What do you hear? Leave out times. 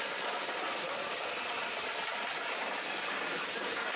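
Food sizzling on a hot grill: a steady hiss with a faint crackle.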